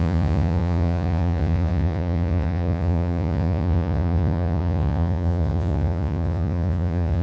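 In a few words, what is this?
ambient rumble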